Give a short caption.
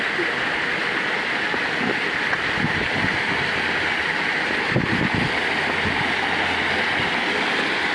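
Water running steadily over the small stepped cascades of a stone-lined water channel, an even splashing flow.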